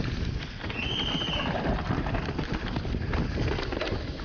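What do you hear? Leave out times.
Electric mountain bike descending dirt singletrack: wind buffeting the microphone over the rumble of tyres on dirt, with the frame and chain rattling and knocking over bumps.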